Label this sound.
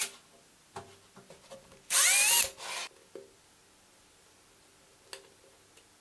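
power drill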